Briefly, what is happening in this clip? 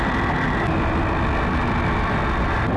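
Vehicle driving on a wet mountain road: a loud, steady mix of engine and tyre noise, with the pitch of the engine tones shifting in steps a few times.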